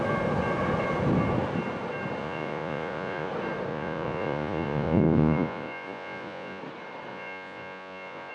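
Freight train of double-stack container cars rolling past at track speed, its rear diesel locomotive going by, with a steady high ringing tone from the train over the rumble. About five and a half seconds in, the heavy low rumble drops off suddenly, and the train fades as it moves away.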